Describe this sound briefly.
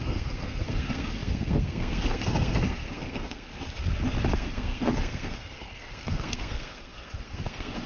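Wind buffeting an action camera's microphone on a fast mountain bike descent, over tyres running on a dirt trail and the bike rattling and knocking over bumps.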